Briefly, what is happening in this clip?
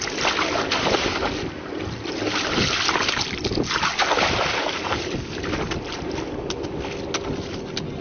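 Shallow muddy water splashing and sloshing as clumps of mud are scooped up and tossed back into it, in several louder bursts, with wind buffeting the microphone.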